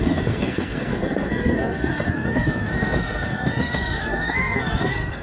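Estes Proto N pico quadcopter's tiny brushed motors whining, the high pitch wavering up and down as the drone maneuvers.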